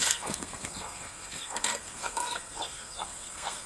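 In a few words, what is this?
chicken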